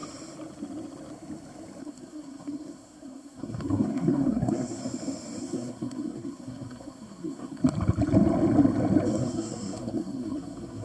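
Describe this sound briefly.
Scuba regulator breathing heard underwater: a short high hiss on each inhale.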